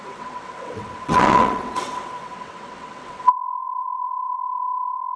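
A loud bang about one and a half seconds in, then a steady high-pitched beep, the test tone of a colour-bar test pattern, which cuts in sharply about three and a half seconds in.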